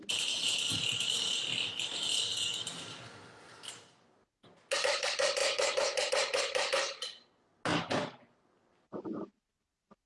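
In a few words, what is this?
hand mixer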